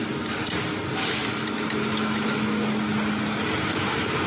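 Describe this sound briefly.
Scattered metallic clicks and clinks of a wrench working a bolt at the foot of a steel airport-seating frame.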